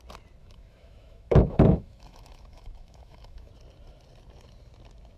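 Two dull thumps close together about one and a half seconds in as a pair of needle-nose pliers is set down on the hard work surface, after a small click. Faint plastic rustling follows.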